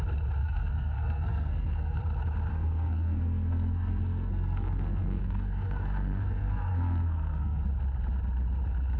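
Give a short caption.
Racing go-kart engine heard onboard at speed, its pitch rising and falling in places, over a heavy low rumble.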